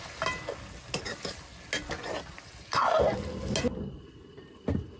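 Food sizzling in a pan while being stirred, with a utensil clicking and scraping against the pan. The sizzle cuts off abruptly about three and a half seconds in, and a single knock follows near the end.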